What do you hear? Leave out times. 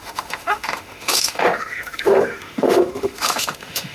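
Scattered clicks and knocks of a screwdriver and metal parts as a mixer grinder's motor is unscrewed from its metal housing, with hens clucking now and then in the background.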